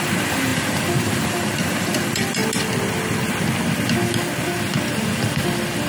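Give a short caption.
Mushrooms frying in sesame oil in a pan with a steady low sizzle, stirred with a utensil that clicks and knocks against the pan now and then.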